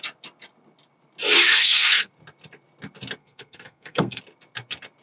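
Nut-and-bolt hardware clicking and rattling against an aluminium greenhouse frame rail as bolts are worked along its channel. About one and a half seconds in comes one loud scrape of metal on metal, lasting nearly a second.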